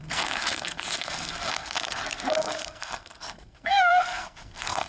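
A domestic cat meows twice: a short call about two and a half seconds in, then a louder one about four seconds in. Underneath, a paper food wrapper crinkles as it is handled.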